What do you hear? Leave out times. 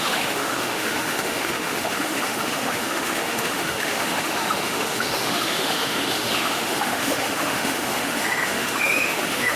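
Flowing stream.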